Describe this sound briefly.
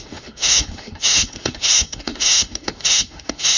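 A hand air foot pump's piston being worked in and out of its restored steel cylinder, each stroke a short hiss of air and rubbing.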